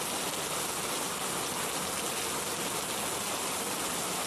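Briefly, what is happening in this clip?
Steady rain falling, an even hiss of many drops that holds unchanged throughout.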